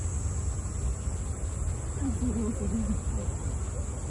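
Cicadas in summer trees giving a steady, high-pitched drone, with no break or change in pitch.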